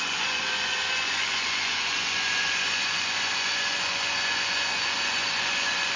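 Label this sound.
tractor engine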